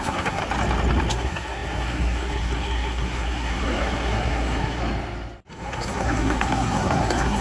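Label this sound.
diesel engine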